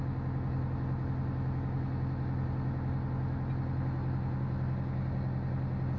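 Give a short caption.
Fire engine idling steadily at the curb, a constant low hum.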